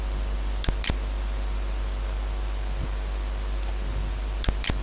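Computer mouse clicked in two quick pairs, one about a second in and another near the end, over a steady low hum.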